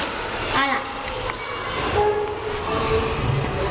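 Noisy room tone with a low rumble and scattered children's voices.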